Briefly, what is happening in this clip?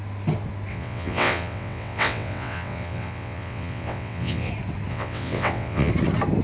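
Golf club striking a ball off a driving-range mat.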